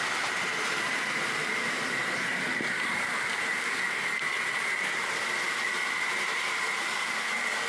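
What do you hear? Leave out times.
A model railway train running on the track: the locomotive's electric motor whines steadily while the wheels roll over the rails.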